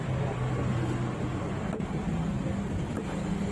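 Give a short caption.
About eight sharp, irregularly spaced knocks of a knife striking a wooden chopping block while cutting Atlantic bonito into pieces.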